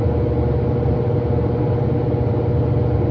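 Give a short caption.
A steady low hum with one steady higher tone above it, unchanging throughout, like a motor or ventilation system running.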